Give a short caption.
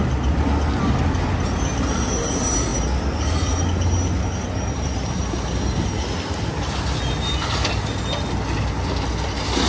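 Diesel earthmoving machinery and dump trucks working: a low engine rumble that rises and falls, broken by several sharp knocks.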